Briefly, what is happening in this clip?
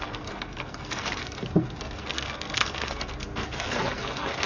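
Plastic courier mailer crinkling and rustling as it is handled and opened with scissors, with a few sharp clicks and taps among the crackle. A steady low hum runs underneath.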